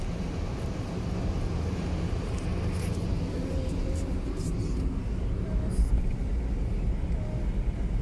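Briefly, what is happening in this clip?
Car cabin noise while driving on a highway: a steady low rumble of road and engine, with a couple of brief louder bumps.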